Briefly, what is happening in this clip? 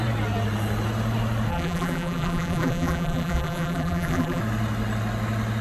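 Oliver 1655 tractor engine running at a steady speed with a constant low hum, no revving, while hooked to the pulling sled.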